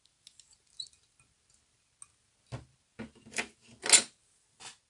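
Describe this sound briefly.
Small clicks and taps of fly-tying tools and materials being handled at the vise.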